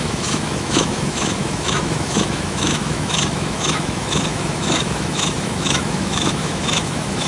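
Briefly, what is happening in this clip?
Domestic cat purring steadily as its head is scratched, a low continuous rumble.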